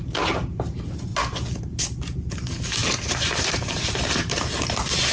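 Paper banknotes rustling and crinkling as stacks of dollar bills are riffled and sorted by hand, in short irregular swishes.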